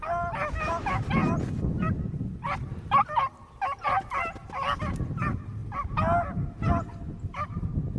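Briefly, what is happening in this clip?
A pack of beagles baying on a rabbit's trail: many overlapping bawling calls, one after another, throughout.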